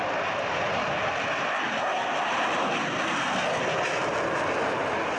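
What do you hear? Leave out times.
General Dynamics F-16 Fighting Falcon fighter jets taking off at full power: a loud, steady jet roar.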